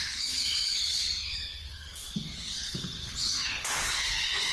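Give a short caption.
Parrots squawking and screeching, many calls overlapping without a break.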